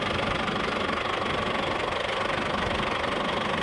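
GAZ-3308 truck engine idling steadily, with a hiss of air escaping from a torn hose: the leak behind the truck's loss of brake air.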